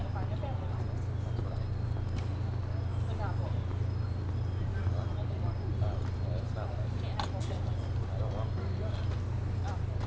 The College of New Jersey, Pennington Road, Ewing Township, NJ, USA - Outside of a TCNJ Residence Hall
This was recorded outside of The College of New Jersey's freshman Wolfe Hall. It is early evening/mid-day and it is not particularly busy. The ambience is likely from a heating unit or other machinery nearby on campus.